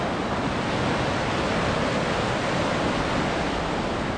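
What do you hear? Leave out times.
Fast, muddy floodwater rushing and churning through a river spillway, a steady loud noise.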